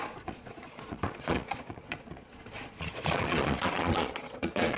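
Cardboard shoebox being opened and handled, with clicks and rustling of the packaging that grow louder and busier about three seconds in as the box is tipped open to show a pair of Nike slides.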